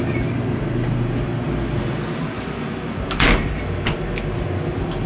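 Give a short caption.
Handling at an open glass-door drinks cooler as a plastic drink bottle is taken from a wire shelf: scattered light clicks and rattles over a steady low hum.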